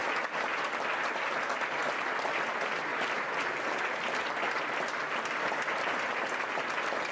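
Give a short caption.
Theatre audience applauding steadily and densely.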